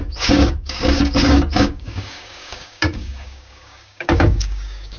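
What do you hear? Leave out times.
Plastic waste pipe fittings being handled and clipped into place: a string of knocks, clicks and rattles.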